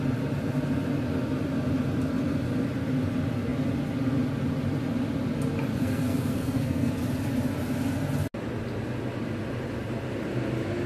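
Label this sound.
appliance fan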